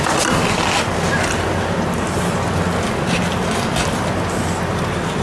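Knife picked up off a wooden cutting board and carving a roast goose breast on the bone, with a few faint clicks and taps of the blade and handle against the board and bone.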